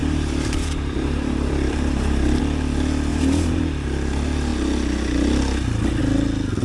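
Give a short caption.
KTM EXC-F 500 enduro motorcycle's single-cylinder four-stroke engine running under way.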